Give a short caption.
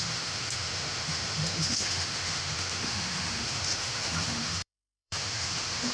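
Steady rain falling, a continuous hiss dotted with many sharp drop ticks.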